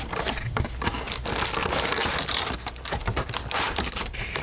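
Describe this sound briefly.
Hands handling and opening a cardboard figure box.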